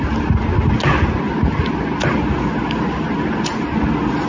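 Steel scissors snipping around a shape made of white adhesive tape: several separate snips, the loudest about a second in.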